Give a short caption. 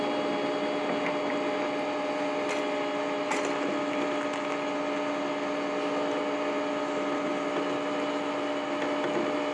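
Flatbed tow truck running steadily, a level hum made of several steady tones, with a few sharp ticks.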